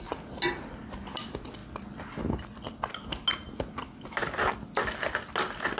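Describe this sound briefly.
Someone eating close to the microphone: chewing and crunching food, with metal chopsticks and a spoon clicking against bowls.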